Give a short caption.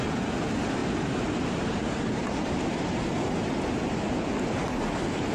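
Tsunami floodwater rushing and churning through a harbour, a loud, steady wash of water noise.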